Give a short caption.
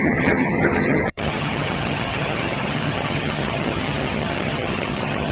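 Muddy floodwater rushing in a torrent, a steady rush of water.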